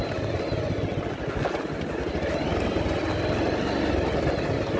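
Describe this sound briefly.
Motor scooter engine running while riding, a steady fast-pulsing hum with road noise.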